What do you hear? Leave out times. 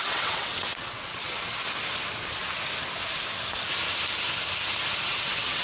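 Chunks of goat blood sizzling and frying in a large iron wok.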